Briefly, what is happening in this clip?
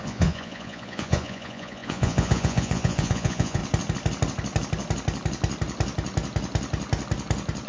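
Miniature four-stroke model stationary engine with battery-and-coil spark ignition: a few scattered pops.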